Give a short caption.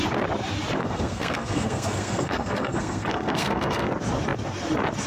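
Mitsubishi Canter light truck's diesel engine running steadily at highway speed, heard inside the cab with road and wind noise.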